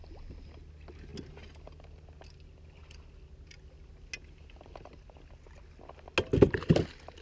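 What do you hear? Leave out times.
A bass being landed with a net beside a canoe: light wind and small knocks and clicks against the boat.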